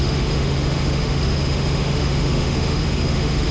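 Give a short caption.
Helicopter running steadily in flight, a loud even drone of engine and rotor with a thin high whine over it.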